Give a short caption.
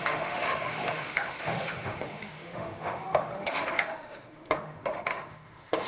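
A steel ladle stirs yogurt into a frying onion-tomato masala in a metal pot, with a light sizzle and a scraping sound.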